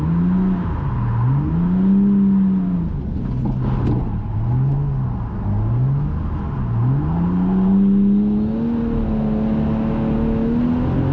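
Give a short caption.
Toyota Mark II JZX100's straight-six engine, heard from inside the cabin while drifting, its revs rising and falling over and over as the throttle is worked through the slides.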